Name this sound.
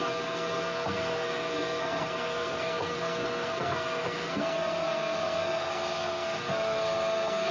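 3D printer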